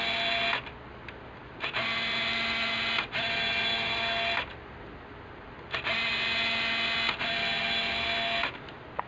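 Nikon AF Micro-Nikkor 60mm f/2.8D macro lens autofocusing, its focus driven through the screw drive by the camera body's motor: a mechanical whir running the focus through its range. There are five runs of about a second and a half each, with a click at each start and stop, and the last four come in back-to-back pairs.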